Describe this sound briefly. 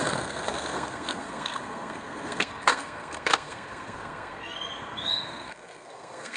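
Skateboard wheels rolling over pavement with a steady rumble and a few sharp clicks.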